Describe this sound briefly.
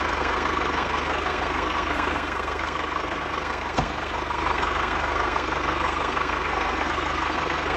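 Tractor engine idling steadily, with a few faint clicks.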